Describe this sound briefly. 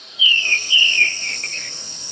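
Steady chorus of insects such as crickets.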